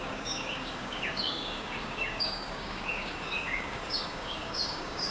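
Many small birds chirping in short, quick notes over a steady rush of falling water from a waterfall.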